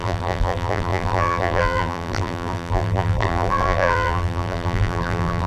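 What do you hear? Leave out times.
Chickens clucking in several short runs of calls, with a few sharp metal clinks from a ladle.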